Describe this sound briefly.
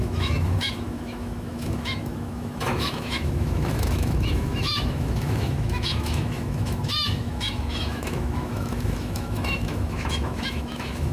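A flock of caged zebra finches calling: many short, nasal beeping calls, overlapping and repeating, with wings fluttering.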